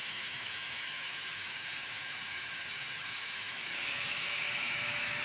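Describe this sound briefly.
Stick (arc) welding on a steel motorcycle exhaust pipe joint: a loud, steady hiss of the burning arc.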